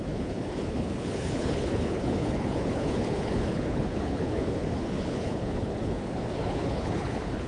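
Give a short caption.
Atlantic surf breaking offshore and washing up a sand-and-pebble beach: a continuous rush.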